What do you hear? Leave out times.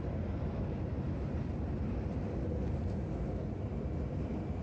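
Heavy truck on the move, its engine and road noise heard from inside the cab as a steady drone.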